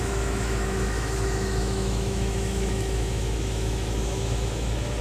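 Hitachi Zaxis 210 LC excavator's diesel engine running steadily as the machine works its stump rake, with a steady tone held over the engine drone.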